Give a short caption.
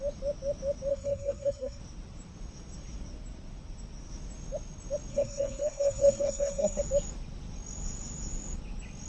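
Insects chirping.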